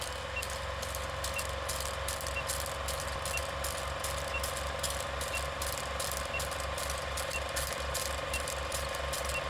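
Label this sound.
film projector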